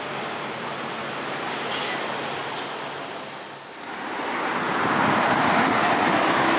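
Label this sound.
car horn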